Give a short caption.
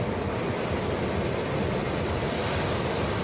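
Sea surf breaking and washing up the sand at the water's edge, a steady rush, with wind buffeting the microphone.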